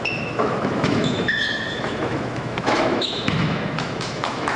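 Sneakers squeaking on a hardwood gym floor during a basketball game, several short high squeaks in quick succession. Near the end come a few sharp thuds of a basketball bouncing on the floor.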